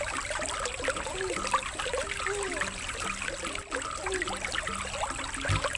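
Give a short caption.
Aquarium aeration bubbling: air from a tube rising through the water in a steady stream of small bubbles, with a continuous trickling, gurgling sound.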